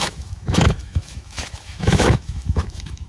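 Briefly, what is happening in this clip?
Loose rock and gravel being handled in a dirt pit: irregular crunches, scrapes and knocks of stone, some louder than others, with short quiet gaps between.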